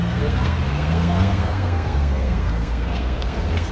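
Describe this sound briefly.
Busy street noise: people talking all around and a motor vehicle's engine running.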